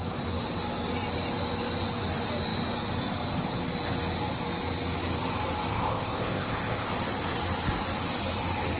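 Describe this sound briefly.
Pet food extruder production line running.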